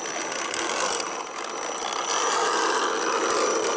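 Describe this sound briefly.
RC scale Land Rover Defender crawler's electric motor and gearbox whining steadily under load as its tyres churn through deep mud.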